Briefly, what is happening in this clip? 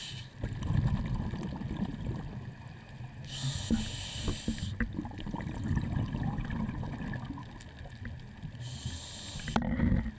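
Scuba regulator heard underwater.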